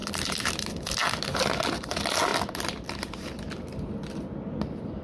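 Foil wrapper of a Topps Finest baseball card pack crinkling and tearing as it is opened by hand. There are several loud crackling bursts in the first three seconds, then the crinkling dies away.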